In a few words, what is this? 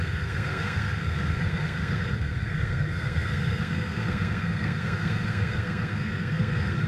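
snowmobile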